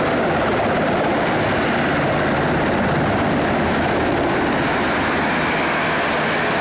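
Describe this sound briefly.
Military helicopter flying low overhead.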